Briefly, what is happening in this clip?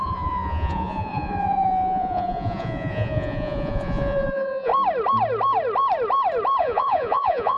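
Siren of a set-off alarm.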